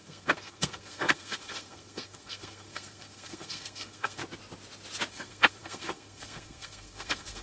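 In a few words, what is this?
woodworking handling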